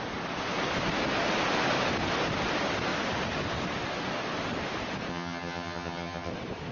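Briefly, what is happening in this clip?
Sea surf washing against rocky cliffs, with wind.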